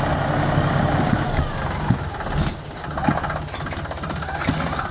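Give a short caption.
Başak farm tractor's diesel engine running as it tows a loaded wood trailer over rough, brush-covered ground, working harder in two long spells.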